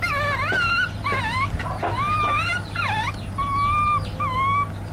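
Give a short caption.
Baby macaques giving faint short coos and whimpers, scattered through.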